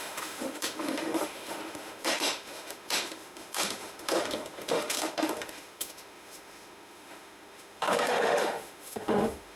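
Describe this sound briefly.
Plastic front bezel of a Gateway laptop screen being pried off the display lid: a long run of sharp clicks and snaps as its clips let go, with scraping and handling of the plastic in between and short quiet pauses.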